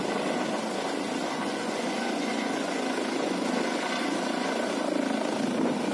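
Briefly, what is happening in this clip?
Eurocopter EC135 helicopter's rotors and twin turbines at takeoff power as it lifts off, hovers low and climbs away. The rotor noise is loud and steady.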